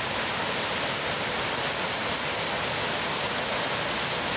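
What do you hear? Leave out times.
Small waterfall and rapids pouring over rock ledges: a steady, even rush of water, bright and hissy with little deep rumble.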